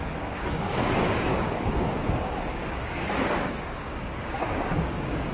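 Sea surf breaking on a sandy beach: a continuous wash of water, with waves surging about a second in and again past three seconds.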